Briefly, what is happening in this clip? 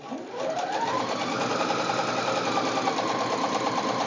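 Computerized sewing machine starting to stitch a straight seam.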